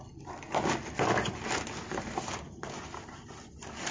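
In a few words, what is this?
plastic bag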